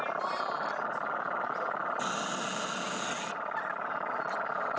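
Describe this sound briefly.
Indistinct chatter of several people talking at once.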